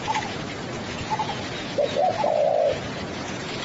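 Spotted dove cooing: a couple of faint short notes, then about two seconds in a louder phrase of two short coos and a longer drawn-out coo.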